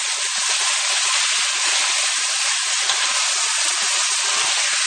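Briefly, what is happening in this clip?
Raw chicken pieces sizzling in hot oil in a stockpot, a steady hiss.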